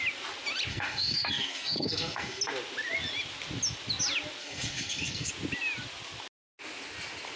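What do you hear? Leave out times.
Small birds chirping in many short, quick calls against outdoor village ambience, busiest in the first part.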